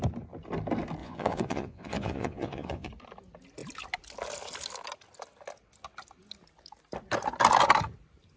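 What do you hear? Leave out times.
Water splashing and sloshing as toy die-cast cars drop into it and are moved through it. The sound comes in separate bursts.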